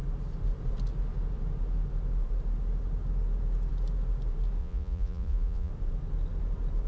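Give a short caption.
Steady low in-cabin rumble of a Kia Optima SW estate on the move: road and tyre noise over its 1.7 CRDi four-cylinder turbodiesel.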